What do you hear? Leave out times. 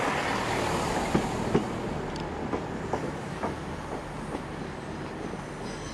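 Class 165 diesel multiple unit pulling away, its underfloor diesel engines running loud under power.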